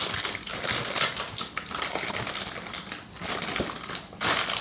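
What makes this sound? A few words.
plastic bag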